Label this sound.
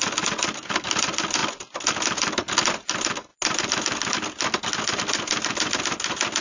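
typewriter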